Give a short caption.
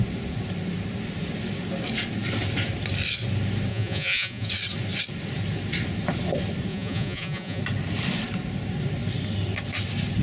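Kitchen utensils knocking on tableware.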